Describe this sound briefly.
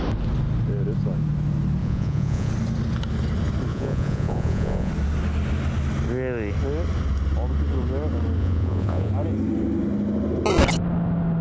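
Motorcycle engine running under a rider.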